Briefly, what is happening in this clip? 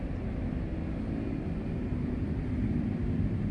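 Steady drone of a distant engine-driven vehicle.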